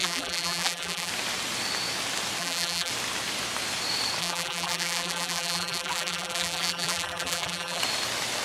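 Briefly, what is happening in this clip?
Steady rain falling on the forest canopy and leaf litter, an even hiss.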